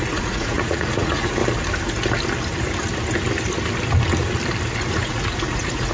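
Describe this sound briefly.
Small tamban fish deep-frying in a frying pan of hot oil: a steady bubbling sizzle.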